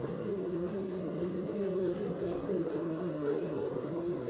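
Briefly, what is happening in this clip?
A train running along the track, heard from the driver's cab: a steady running rumble with a drone that wavers in pitch.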